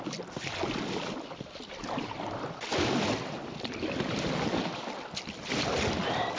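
Inflatable kayak being paddled up onto the bank, its hull scraping and grinding over shore ice and snow among paddle splashes, with surges about two and a half seconds in and again about five and a half seconds in.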